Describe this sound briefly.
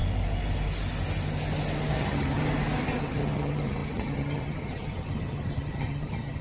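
WDP4 diesel locomotive, with its EMD 16-cylinder two-stroke engine, approaching and passing close by on the next track.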